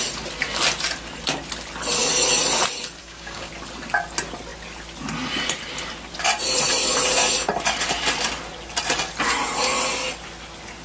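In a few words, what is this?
slurry splashing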